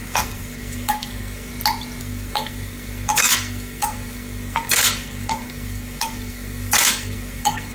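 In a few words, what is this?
dripping tap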